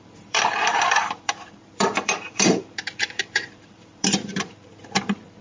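Small metal tin being opened and handled: a brief scraping rustle, then a run of sharp metallic clicks and clinks, with a few more clicks near the end.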